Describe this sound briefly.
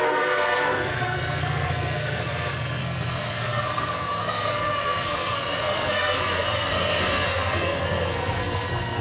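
MARC commuter train's horn sounding for a grade crossing.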